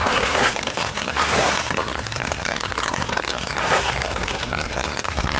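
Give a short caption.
Heavy rain falling on the open water of a flooded field: a dense hiss of countless drops with a fine crackling patter.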